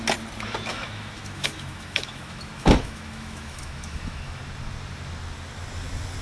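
Car interior at slow driving speed: a steady low engine and road hum, light clicks and rattles, and one loud thump about three seconds in.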